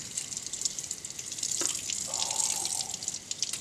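Kitchen faucet running into a sink, the stream splashing over hands and a knife being rinsed. One small knock a little before halfway.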